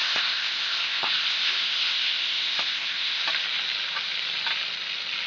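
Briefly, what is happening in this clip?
Chopped tomatoes hitting a hot tawa with frying cumin seeds, setting off loud sizzling that starts suddenly and slowly dies down. Scattered sharp pops and crackles through it, thickest after the midpoint.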